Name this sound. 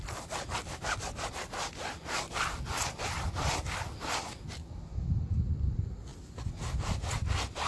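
shoe scraping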